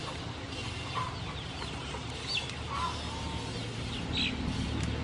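Chickens clucking in the background, a few short separate calls, over a low steady rumble.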